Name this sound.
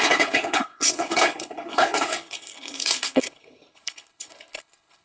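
spinning top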